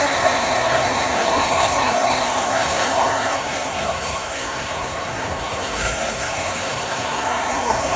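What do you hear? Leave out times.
Handheld Conair hair dryer running steadily, a rush of air with a constant hum-whine, growing louder and softer a few times as it is moved about.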